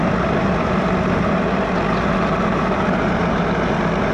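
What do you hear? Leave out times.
Diesel engines running.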